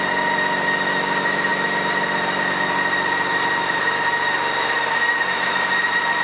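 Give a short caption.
BMW K 1600 GT's inline-six engine idling steadily, with a steady high whine over the engine noise.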